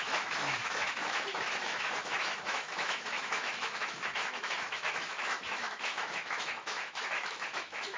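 Audience applauding, many hands clapping in a dense, steady ovation.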